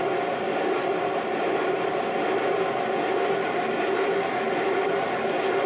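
5-inch gauge model Stirling Single steam locomotive running steadily on compressed air on the bench, its driving wheels turning free and the rods, crossheads and axle pump working, giving an even mechanical running sound.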